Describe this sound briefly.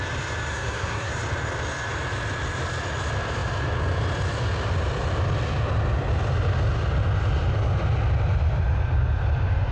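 Airbus A320's IAE V2500 turbofan engines spooling up for takeoff.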